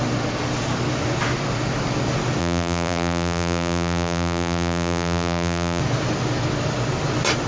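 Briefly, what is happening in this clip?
Steady kitchen hum of fans or ovens.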